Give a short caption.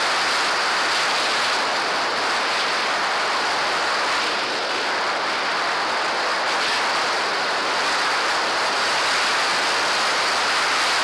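Loud, steady rush of air over a camera mounted on a radio-controlled glider in flight: wind noise from the glider's speed through the air.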